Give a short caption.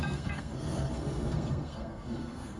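A display turntable rumbling as it is pushed round by hand in several turns, with a few light clicks from the aluminium hamburger press standing on it.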